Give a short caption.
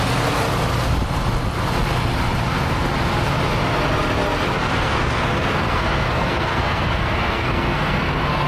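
NJ Transit diesel locomotive and multilevel passenger cars running on the rails.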